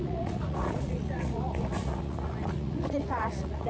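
Badminton racket striking a shuttlecock in a rally: a few sharp clicks spaced about a second apart, with faint voices in the background.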